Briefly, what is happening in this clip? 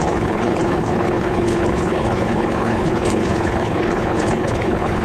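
2007 Honda VTX 1300R's V-twin running under way through Hard Krome K2 exhaust pipes fitted with Michael's Resonators baffles, a steady exhaust note.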